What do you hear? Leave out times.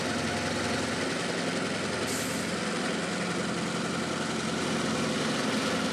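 Norfolk Southern diesel-electric locomotives' engines running with a steady, low drone.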